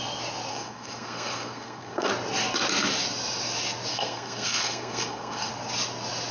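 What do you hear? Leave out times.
Paintbrush and metal hook scraping soot and ash out of a wood stove's ash pit into a plastic dustpan: soft brushing and scraping.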